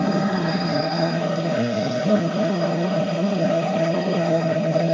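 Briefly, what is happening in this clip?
Steady drone of a small aircraft's engine heard from inside the cabin in flight.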